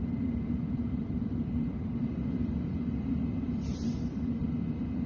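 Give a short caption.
London Underground train standing at a platform with its doors open, its equipment giving a steady low rumble and hum.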